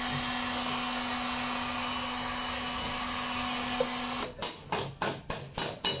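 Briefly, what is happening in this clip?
A hand-held electric heat gun runs with a steady blowing hum and one steady low tone.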